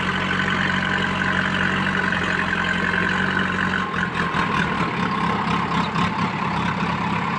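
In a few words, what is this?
backhoe loader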